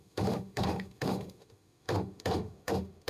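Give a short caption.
Batoning: a baton repeatedly striking the spine of a small full-tang neck knife (Wolf 5.56, 8Cr13MoV steel) to drive the blade down through an upright wooden plank.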